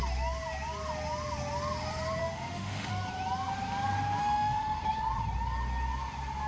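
Fire engine sirens: a fast yelp of about two or three rising sweeps a second, fading out by the middle, over a slow wail that falls and then rises again. Beneath them is the low rumble of truck engines and traffic.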